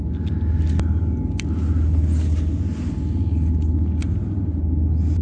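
Steady low rumble with several sharp clicks scattered through it.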